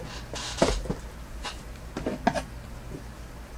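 Steady low electrical hum, with a short spoken word about a second in and a few faint, brief handling sounds, a phone and stylus being handled, a little later.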